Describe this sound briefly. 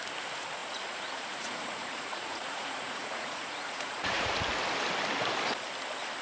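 Steady rush of a flowing river.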